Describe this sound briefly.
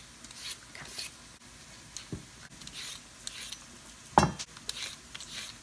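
Vegetable peeler scraping down a carrot in quick, repeated strokes.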